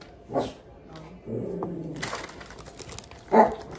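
Dog barking: a short bark about half a second in and a louder one near the end, with paper crinkling in between.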